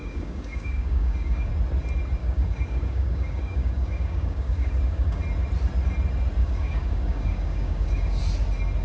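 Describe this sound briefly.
Freight train led by a Union Pacific SD70M diesel locomotive.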